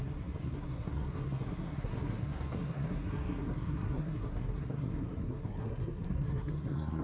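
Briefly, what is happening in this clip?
Nissan Patrol Y60's swapped-in Skyline RB25 turbo straight-six running under load on a dirt track.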